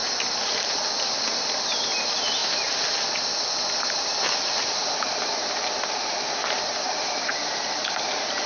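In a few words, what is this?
insects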